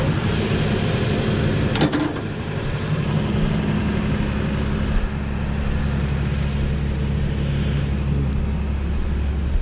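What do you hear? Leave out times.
Claas Dominator Mega 208 combine harvester's diesel engine running steadily close by, with a few sharp knocks from the header being handled.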